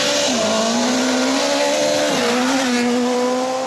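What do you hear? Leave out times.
A run of short clips of rally cars, among them a Škoda Fabia R5, powering through gravel corners. Each engine revs up and drops back again and again through gear changes and lifts off the throttle, over the hiss of tyres on loose gravel.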